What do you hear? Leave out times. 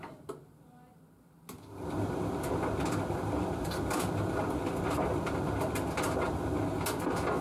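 Hoover VTV581NC vented tumble dryer running, its drum tumbling a load of clothes with frequent clicks and knocks of the load against the drum.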